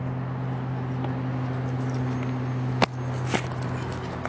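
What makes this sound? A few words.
car engine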